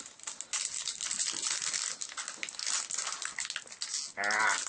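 Foil wrapper of a Pokémon booster pack crinkling and crackling as it is handled and pulled at to open it, a pack that is hard to open. A short vocal sound near the end.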